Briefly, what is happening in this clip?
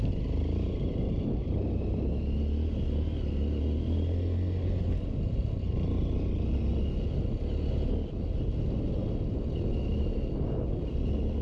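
Honda CRF150L's single-cylinder four-stroke engine running under way, heard on board, its note shifting up and down with the throttle as the bike is ridden along a dirt trail.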